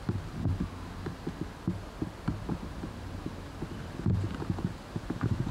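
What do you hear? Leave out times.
Irregular low thumps and knocks of footsteps and handling on a hand-held camcorder as it is walked along a paved path.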